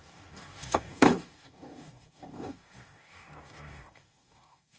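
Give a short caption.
A man talking, with a few sharp knocks.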